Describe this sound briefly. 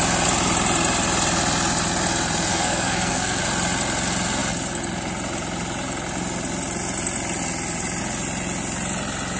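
Walk-behind rice reaper's small engine running steadily as the machine cuts standing paddy.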